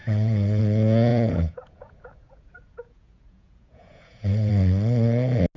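A husky asleep on its back snoring: two long, loud snores about four seconds apart.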